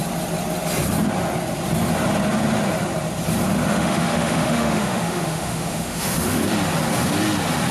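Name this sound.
car engine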